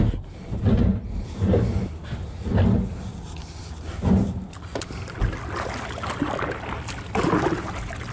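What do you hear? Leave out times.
Kayak being moved on the water.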